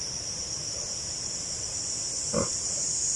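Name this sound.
insects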